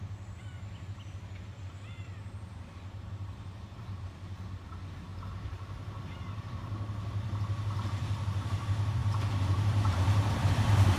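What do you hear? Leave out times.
Diesel-hauled express passenger train passing through a station at speed.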